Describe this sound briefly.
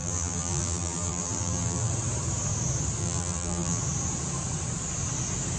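Outdoor ambience: a steady high insect drone that swells and fades in slow, even waves, over a low rumble of distant road traffic.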